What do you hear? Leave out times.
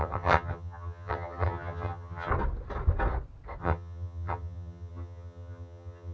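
Wooden plank bed knocking and clattering as it is pressed down and shifted to seat it on the floor.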